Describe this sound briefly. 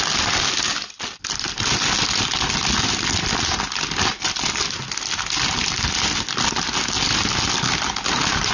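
Thin clear plastic bags crinkling and tearing as plastic model-kit runners are pulled out of them.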